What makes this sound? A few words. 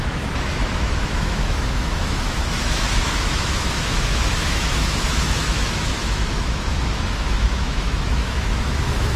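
rain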